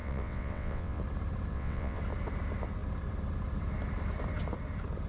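Truck engine running steadily, a constant low drone with light clicks and rattles over it.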